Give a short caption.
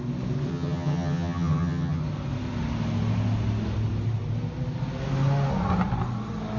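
Race car engines, Porsche 911 flat-sixes and a Trans Am Camaro V8, running at low speed as the cars roll past one after another. The engine note rises and falls with throttle blips and swells as each car nears.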